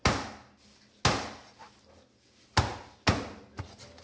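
Meat cleaver chopping through a raw seasoned iguana onto a cutting board: four heavy chops, the last two close together, then a lighter one near the end.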